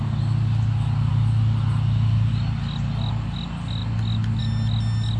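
Insects chirping in a steady rhythm, about three short high chirps a second, over a constant low hum, with a couple of short beeps near the end.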